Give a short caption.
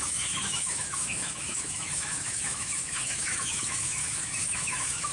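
Flock of broiler chickens chattering, a low steady mix of faint clucks and peeps, over a steady high hiss.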